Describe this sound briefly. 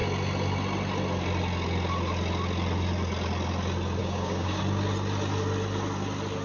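Heavy diesel engine of earthmoving machinery running steadily.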